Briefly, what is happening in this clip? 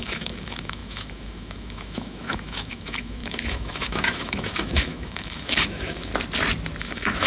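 Hands squeezing and stretching a large lump of glossy slime, giving sticky squishing with irregular sharp pops and clicks. There are a few quieter stretches in between.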